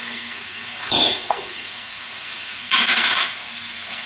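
A jar of cooking sauce being opened: a sharp click about a second in, then a short rasping rattle of the lid being twisted off near three seconds in.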